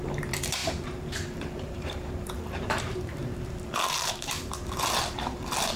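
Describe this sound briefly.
Close-miked crunching and chewing of crispy deep-fried chicken skin.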